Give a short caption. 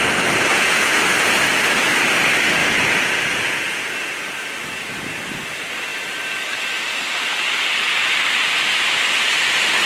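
Ocean surf breaking and washing against a rock revetment.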